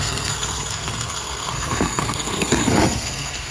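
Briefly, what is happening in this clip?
Axial SCX24 1/24-scale RC rock crawler picking its way over rock: faint, scattered small clicks and taps of its tyres and chassis on stone.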